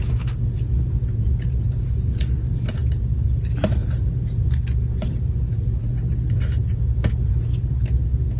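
Light, scattered clicks, taps and scratchy rustles of paper pieces and small craft tools being handled on a work table, over a steady low hum.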